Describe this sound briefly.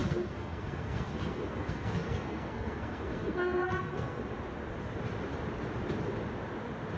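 Two-car railcar pulling away through the station, a steady low rumble with its wheels clicking over the rail joints.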